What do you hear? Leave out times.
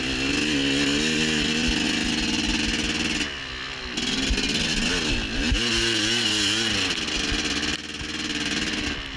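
Dirt bike engine being ridden hard, its pitch rising and falling with the throttle and dropping off briefly several times as the rider lets off. Scattered low thumps sound under the engine.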